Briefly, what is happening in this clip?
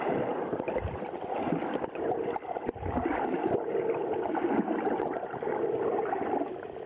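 Muffled underwater water noise picked up through an underwater camera's housing: continuous sloshing and gurgling that swells and fades, with a few sharp knocks now and then.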